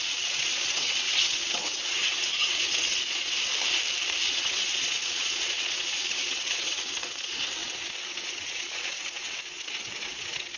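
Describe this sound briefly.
Eggs sizzling steadily in hot oil in a kadai, with scattered sharp clinks and scrapes as a metal spatula stirs them against the pan now and then.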